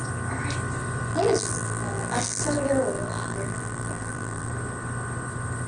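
A steady electrical hum with several fixed tones, with faint muttering and two brief handling noises, about one and a half and two and a half seconds in, as the lamp is moved.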